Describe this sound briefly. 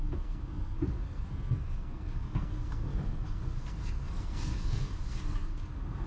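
Cabin noise on the upper deck of a moving double-decker bus: a steady low engine and road rumble with scattered rattles and knocks from the bodywork.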